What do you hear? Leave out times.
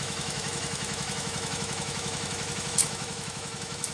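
Hammer striking the steel tube joint of a motorcycle sidecar frame, typical of chipping slag off a fresh stick weld.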